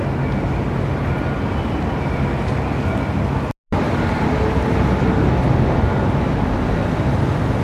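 City street ambience: steady traffic noise with a low engine hum. The sound drops out for a moment about three and a half seconds in, then carries on.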